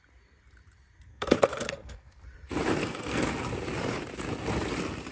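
Hollow plastic ball-pit balls clattering and rustling against each other as an arm digs through them: a brief rattle about a second in, then a dense continuous clatter from about two and a half seconds in that eases off near the end.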